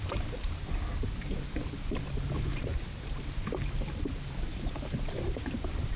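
Small waves lapping against the hull of an anchored jet ski, with its engine off: irregular light slaps and ticks over a low, steady rumble.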